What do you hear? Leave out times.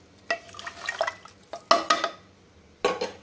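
A ladle stirring rice and water in a pressure cooker: several short bursts of sloshing liquid and the ladle scraping against the pot.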